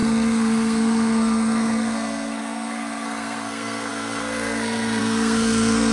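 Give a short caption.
O.S. FR5-300 five-cylinder four-stroke glow radial model aircraft engine running on a test stand and spinning its propeller.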